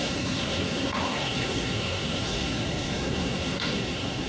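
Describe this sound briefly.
Shrimp sautéing in a hot frying pan, sizzling steadily.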